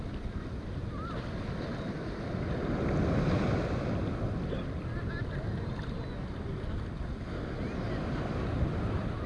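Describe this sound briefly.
Shallow surf washing in and breaking around the wader, with wind buffeting the microphone.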